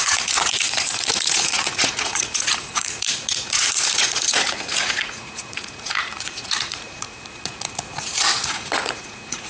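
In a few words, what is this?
plastic wrapper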